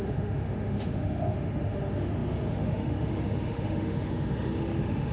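Z 2N (Z 20500 series) electric multiple unit running: a steady low rumble with several faint humming tones above it that shift slightly in pitch.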